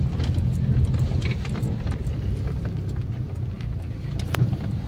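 A car rumbling slowly over a rough dirt track, heard from inside the cabin, with scattered knocks and rattles and one louder knock near the end.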